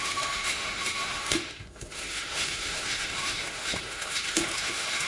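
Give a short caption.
Dry beans roasting in a clay pot, rattling and crackling as they are stirred with a bundle of sticks.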